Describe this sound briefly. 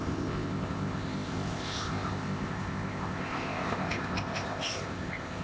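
Diesel engine of a Hitachi Zaxis 320 excavator running hard under load while it digs and swings, with a green Fendt tractor's engine running alongside.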